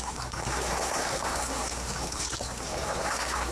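Kayak paddle strokes in lake water: repeated splashes and drips about once a second. A steady low rumble grows stronger near the end.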